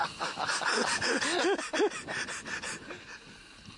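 Laughter: a run of short, breathy bursts about a second in, dying away by the middle.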